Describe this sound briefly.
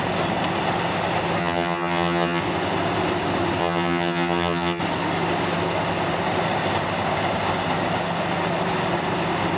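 Crown Sumo rice combine harvester running steadily while it cuts standing rice, its engine and machinery making a continuous loud drone with a steady low hum.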